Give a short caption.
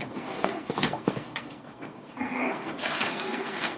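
Boston Terrier puppies whimpering.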